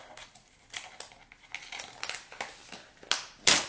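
Packaging being opened by hand: a run of irregular crinkles and rustles, with a louder rustle about three and a half seconds in.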